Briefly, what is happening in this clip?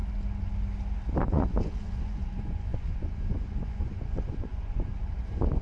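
A steady low engine drone from a boat, with a hum, under wind buffeting the microphone.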